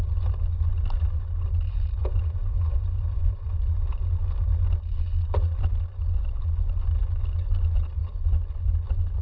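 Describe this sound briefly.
Steady low rumble of a cyclocross bike rolling over bumpy grass, heard through a camera clamped to the handlebars, with a few sharp knocks from the bike jolting over bumps.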